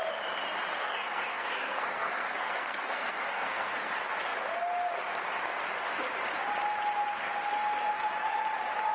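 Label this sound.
crowd applause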